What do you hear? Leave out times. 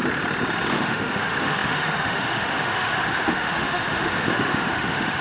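Kubota M6040SU tractor's diesel engine running, its note swelling and dipping unevenly rather than holding a steady idle.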